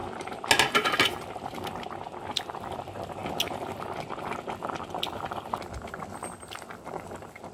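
Pot of Isan cassia-leaf curry (kaeng khi lek) at a rolling boil, bubbling steadily with scattered small pops, as fresh greens are tipped in from a plate. A brief louder noise comes about half a second in.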